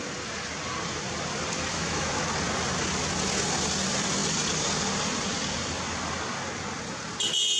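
Road traffic noise, with vehicle engine and tyre noise that swells and fades over several seconds. A brief high-pitched tone sounds near the end.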